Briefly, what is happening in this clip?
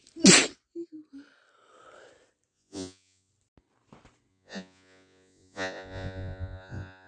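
A person sneezing.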